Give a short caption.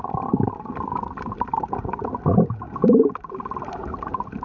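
Underwater gurgling and bubbling with many small clicks.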